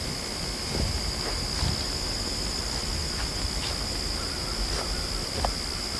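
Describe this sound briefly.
Crickets trilling steadily in one high continuous tone, with a few faint ticks and rustles.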